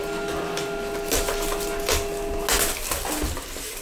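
A handheld cardboard trading-card box being turned over, giving three light clicks and taps against a steady background hum.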